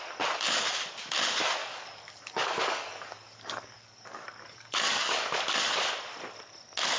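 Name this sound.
revolver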